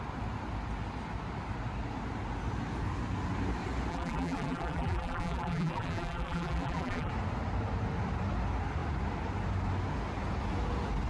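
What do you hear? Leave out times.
Steady road traffic on a busy multi-lane highway.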